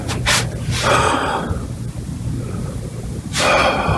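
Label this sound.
breathing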